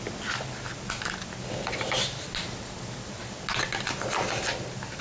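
Battery being fitted into a Fujifilm X100T camera: light plastic clicks and handling, with one sharp click about two and a half seconds in and a quick run of small clicks near the end.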